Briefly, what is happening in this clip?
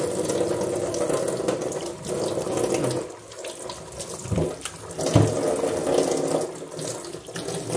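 Kitchen tap running into a stainless steel sink as pork chops are rinsed by hand in a plastic colander, the splashing swelling and dipping as hands and meat move under the stream.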